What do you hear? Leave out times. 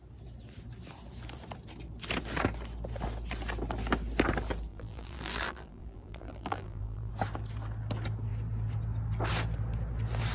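Scattered soft rustles and clicks of a paperback book's pages being handled.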